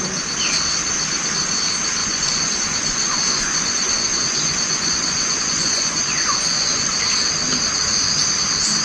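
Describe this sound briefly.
Steady chorus of insects shrilling in two high, unbroken tones, with scattered brief bird chirps over it.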